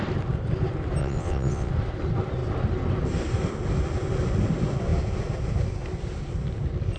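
Wind noise on the microphone of a camera moving along with a bicycle, over a low rumble of tyres rolling on tarmac.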